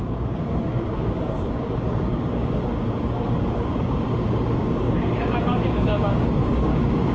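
A Taiwan Railway EMU3000 electric multiple unit pulling into an underground station platform, its running noise growing steadily louder as it approaches.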